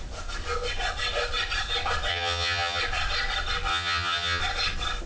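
Toothbrush bristles scrubbing quickly back and forth on a sheet of paper, several strokes a second, faint. The scrubbing starts just under half a second in and stops just before the end.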